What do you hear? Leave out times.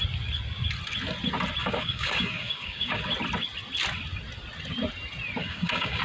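Scattered light knocks and clicks as hands and brush work inside a rusty, water-filled metal drum, over a low rumble.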